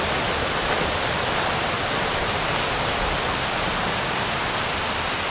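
Steady rushing of a mountain waterfall and stream, an even hiss with no break.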